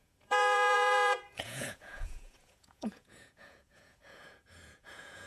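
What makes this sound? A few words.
car horn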